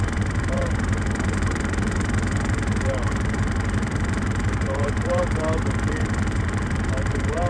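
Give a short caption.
Open-cockpit biplane's piston engine running at low power while the plane taxis, with wind on the microphone.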